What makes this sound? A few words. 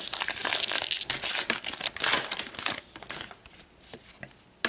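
card pack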